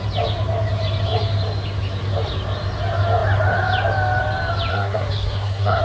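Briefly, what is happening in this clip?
Dawn village ambience.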